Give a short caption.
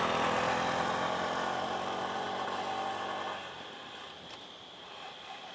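Motor vehicle engines running on a road, idling and moving slowly.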